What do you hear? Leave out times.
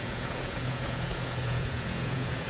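Off-road vehicle engine running steadily while driving a gravel trail, with tyre and wind noise over it.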